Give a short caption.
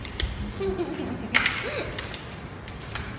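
A small dog tugging and biting at its leash on a tiled floor: scattered clicks and scuffles, with two sharp snaps.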